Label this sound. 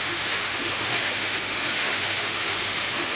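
cat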